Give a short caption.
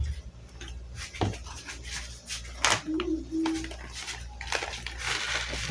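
Coloured sugar sprinkles pattering onto chocolate-glazed donuts and an aluminium baking tray.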